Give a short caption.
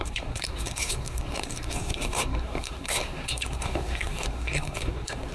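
Close-miked biting and chewing of a medium buffalo-sauce chicken wing: a steady run of short, wet clicks and crunches.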